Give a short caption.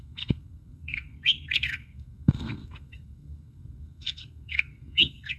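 Small birds chirping in quick runs of short, high calls, over a low background rumble, with a few sharp clicks.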